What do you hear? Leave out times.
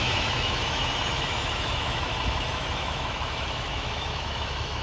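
2007 Freightliner truck's Detroit Series 60 inline-six diesel engine idling steadily, with a deep, even low rumble.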